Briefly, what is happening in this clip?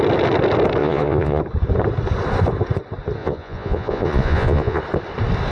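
Wind buffeting a phone microphone held at an open car window while the car drives slowly, over the car's running noise. It is a rough steady rumble.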